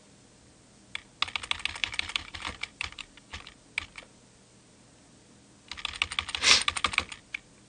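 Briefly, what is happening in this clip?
Computer keyboard keys pressed in rapid runs of clicks, in three bursts.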